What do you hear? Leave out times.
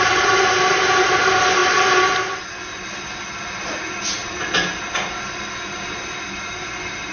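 Steady motor whine with a rush of air, from a blower drafting the fire of a small live-steam locomotive as steam is raised.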